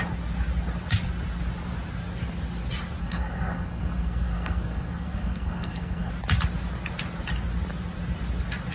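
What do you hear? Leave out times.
Irregular sharp clicks and ticks from a Sulawesi giant stag beetle (Dorcus titanus typhon) and a Mesotopus tarandus stag beetle grappling: hard mandibles, shells and clawed legs knocking against each other and the driftwood. The clicks come singly and in short clusters.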